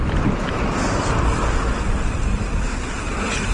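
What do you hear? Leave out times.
Steady wind and riding noise on a mountain biker's action-camera microphone.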